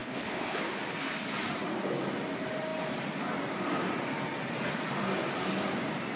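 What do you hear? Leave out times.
Factory-floor din of metalworking machines running: a steady, loud, noisy clatter with scattered metallic clinks.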